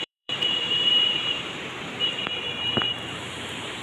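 Floodwater of a swollen, muddy river rushing, with heavy rain falling: a steady noise that cuts out briefly just under half a second in. A thin high tone sounds twice over it, and there is a click about three seconds in.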